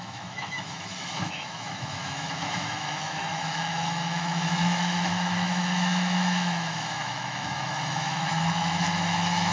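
Caterpillar D10T bulldozer's diesel engine running under load as the dozer pushes down a rocky slope, getting louder from about three and a half seconds in, with a faint, slowly rising whine. One sharp click comes near the start.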